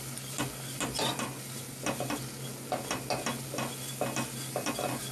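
A wire whisk stirring and scraping flour toasting in melted margarine in a stainless steel pot, its wires clicking and ticking irregularly against the metal several times a second. Under it the flour and fat sizzle faintly.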